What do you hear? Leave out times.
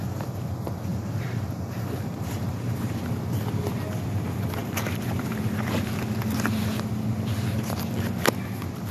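Steady low rumble of car engines idling and moving in a parking lot.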